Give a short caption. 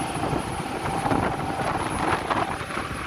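Passenger boat's engines running steadily, mixed with rushing wind and the churning wake, and wind gusts buffeting the microphone.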